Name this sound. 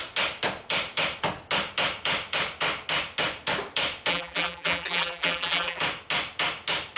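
hammer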